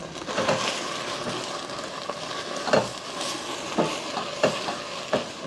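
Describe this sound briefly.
Green curry paste, onions and Thai basil sizzling as they fry in coconut cream, with several stirring strokes through the pan. This is the 'kua' stage, where the paste's aromatics fry out in the oil separating from the coconut cream.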